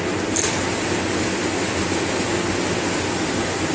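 Steady room noise from a running fan or air conditioner, with a brief faint hiss about half a second in.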